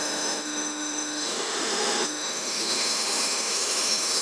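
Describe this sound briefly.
Circular saw unit of a Casadei Multi Ranger RS 4221 CNC machining centre cutting through a wood panel: a loud rasping cut with a high whine from the spinning blade.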